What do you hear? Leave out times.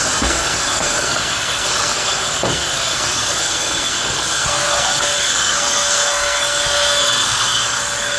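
Bissell 3-in-1 Turbo corded stick vacuum running steadily as its floor head is pushed over carpet, a constant motor whine over the suction noise, with a few small ticks.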